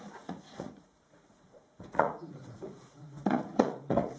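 Loose-leaf Tibetan scripture volume and its cover boards being handled on a wooden table: a string of separate sharp knocks and rustles as the covers are set down and lifted, the loudest in the second half.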